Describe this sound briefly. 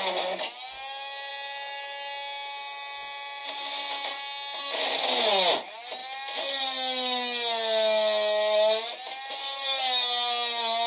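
A handheld power saw's motor cutting the copper tubing of an air-conditioner coil.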